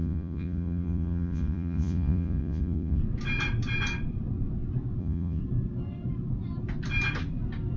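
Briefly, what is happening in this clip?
Siemens Avenio tram running on street track, heard from the driver's cab: a steady low rumble of wheels and running gear, with scattered sharp clicks from the rails and a few short ringing pings.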